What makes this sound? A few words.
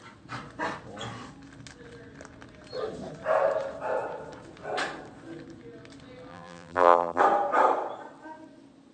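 dog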